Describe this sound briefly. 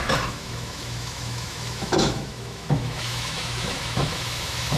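Onions, garlic paste and chopped tomato sizzling in oil in a pan.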